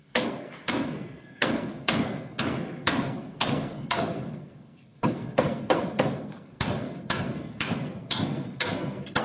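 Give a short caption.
Hammer nailing a wooden brace onto a wooden post.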